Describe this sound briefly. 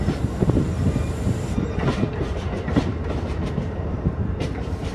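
Amtrak stainless-steel passenger cars rolling past at low speed, their wheels clicking over rail joints with a steady rumble and a brief wheel squeal now and then.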